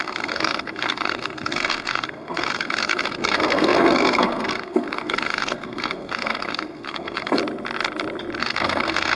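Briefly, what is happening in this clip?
Wind noise on a roof-mounted camera microphone while a 4WD drives along a dirt track, with the vehicle's running noise underneath.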